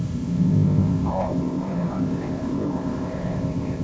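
A man's voice, low and indistinct, over a voice call, with a steady low hum beneath it.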